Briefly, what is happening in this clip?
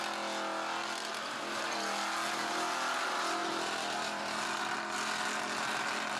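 Ford Falcon BA ute doing a burnout, its engine held at high, steady revs while the rear tyres spin and screech.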